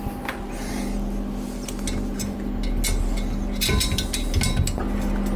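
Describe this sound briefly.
Small metal-on-metal clicks, clinks and scrapes as a gear motor and its flange are set onto a welded steel frame and screws are fitted with a hex key.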